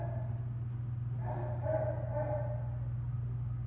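A frightened brindle boxer–Plott hound mix whining softly, a brief whine at the start and a longer one about one and a half seconds in, over a steady low hum.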